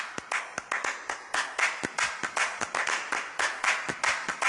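Rhythmic hand-clapping, about four to five sharp claps a second in a lively, uneven beat.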